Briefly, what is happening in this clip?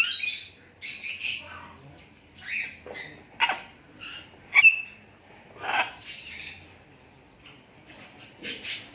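Pet parrots squawking and chirping in short separate calls.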